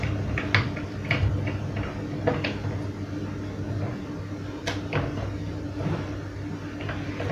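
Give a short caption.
Scattered clicks and knocks of hard plastic as the grey plastic motor head of a Morgan 3-in-1 vacuum cleaner is handled and turned over.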